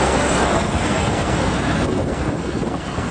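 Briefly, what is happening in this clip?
Steady rushing noise of jet aircraft on an airport apron, with a faint high whine over it.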